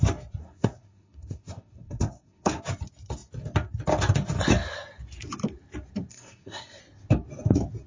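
Irregular clicks, knocks and scraping of a pry tool working at plastic retaining clips on a hybrid battery pack, trying to pop a clip loose.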